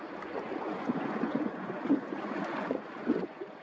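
Wind gusting on the microphone over a steady rush of sea and wake water, with irregular swells in loudness and no distinct engine tone.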